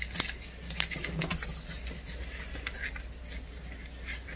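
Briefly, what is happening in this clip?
A sheet of origami paper being folded and creased by hand: faint, scattered crisp crackles and rustles of the paper.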